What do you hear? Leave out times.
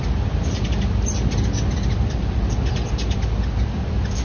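Hummingbirds at nectar feeders giving short, very high, squeaky chip calls scattered throughout, with brief whirs of wings as they dart past, over a steady low rumble.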